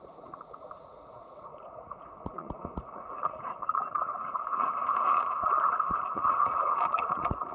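Stream water heard through a submerged camera: a gurgling rush that grows louder about halfway through, with scattered short knocks and clicks against rock.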